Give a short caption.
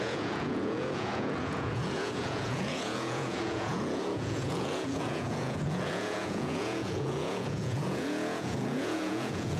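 A rock bouncer buggy's engine being revved hard, over and over, as it claws up a steep, loose dirt hill.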